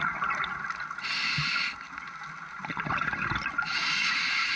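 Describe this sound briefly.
Scuba diver breathing through a regulator underwater: a steady hiss.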